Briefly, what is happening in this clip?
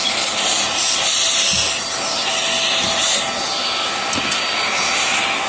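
Hart vacuum cleaner running with a steady motor whine and rush of suction as its nozzle is worked along a carpet edge.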